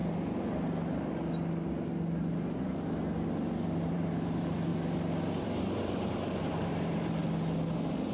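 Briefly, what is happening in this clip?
Four radial piston engines of a Lockheed Constellation running in a steady drone as the airliner comes in low with its gear down.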